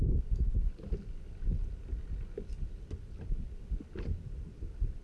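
Gusty wind rumbling on the microphone over the lap of water against a kayak's hull on the open sea, with a few faint small ticks.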